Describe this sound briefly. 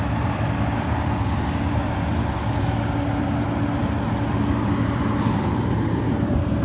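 Diesel truck engine idling steadily.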